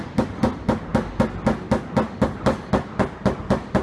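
Rubber mallet beating steadily on a flat steel tap-down spatula held against a car's sheet-metal fender, about four blows a second. The blows knock down the raised tension around a dent so that the dent loosens.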